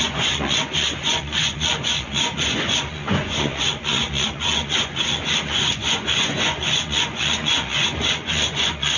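Handsaw cutting through a wooden deck plank, in fast, even strokes of about four a second.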